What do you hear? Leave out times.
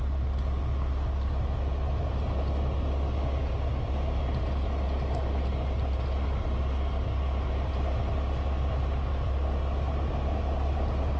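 Steady engine and road noise of a moving vehicle, heard from on board: a loud low drone that holds even throughout.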